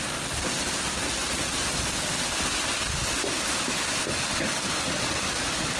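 Steady rain falling, an even hiss, with a few sharp taps around the middle.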